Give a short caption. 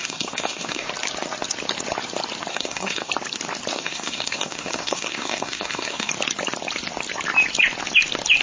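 Water pouring from a small pump's outlet pipe into a shallow concrete trough, a steady splashing trickle.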